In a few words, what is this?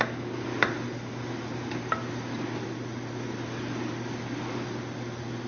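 cooking pot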